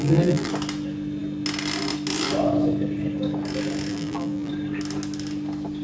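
Temperature dial of a Westpoint electric roti maker being turned, clicking through its notches in several short runs, over a steady low hum.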